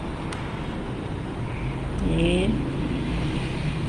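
Steady low background rumble, like distant traffic or a running fan, with a brief faint voice about two seconds in.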